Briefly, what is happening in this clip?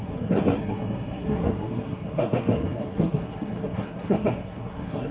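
Passenger train running along the line, heard from inside the carriage.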